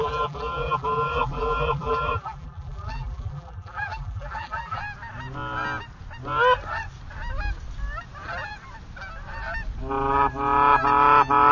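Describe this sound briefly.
Geese honking.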